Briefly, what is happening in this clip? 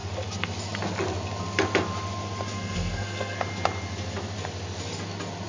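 Diced onion and red bell pepper sautéing in olive oil in a frying pan, sizzling steadily while a wooden spoon stirs and scrapes them, with a few sharp knocks of the spoon against the pan.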